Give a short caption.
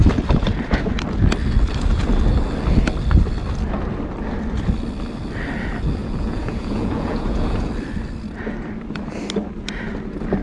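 Mountain bike ridden fast down a dirt flow trail.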